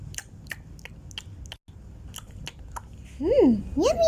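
A child making pretend eating noises: light clicks at an uneven pace, then near the end a hummed "mm" that rises and falls in pitch.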